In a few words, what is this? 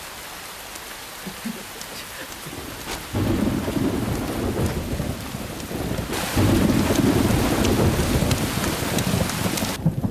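thunderstorm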